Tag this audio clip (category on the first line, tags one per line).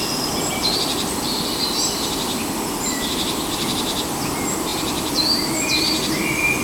Soundscapes > Nature
modified-soundscape
sound-installation
field-recording
weather-data
raspberry-pi
artistic-intervention
phenological-recording
nature
data-to-sound
soundscape
natural-soundscape
Dendrophone
alice-holt-forest